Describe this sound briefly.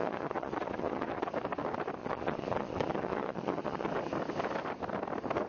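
Steady wind buffeting the microphone at the open window of a moving NS Sprinter (SGMm) electric multiple unit, over the train's running noise on the track.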